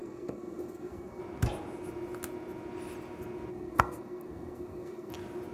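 Metal clicks and knocks as a Lovejoy jaw coupling is worked by hand onto a keyed gearbox shaft: one knock about one and a half seconds in and a sharper one about four seconds in, with a few light ticks, over a steady shop hum.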